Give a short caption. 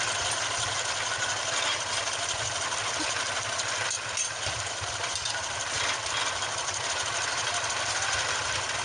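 Steam engine driving an antique straw baler by a long flat belt, the machinery running steadily with a dense, rapid mechanical clatter and a few louder knocks.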